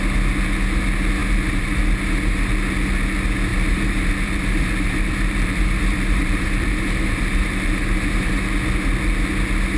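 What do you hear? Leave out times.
Rotax 447 two-cylinder two-stroke engine of a Pegasus XL microlight trike running steadily in flight, a constant buzzing hum, under heavy wind rush on the wing-mounted camera.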